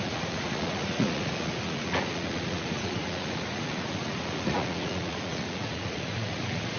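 Steady rushing of flowing water, an even hiss that never lets up.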